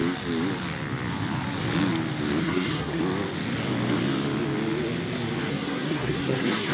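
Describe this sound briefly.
Motocross bike engines racing on the track, revving up and down again and again as the riders accelerate and shut off through the turns, with more than one engine heard at once.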